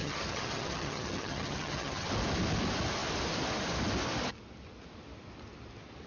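Heavy rain, a loud dense steady hiss. About four seconds in it cuts off abruptly to lighter, quieter rainfall.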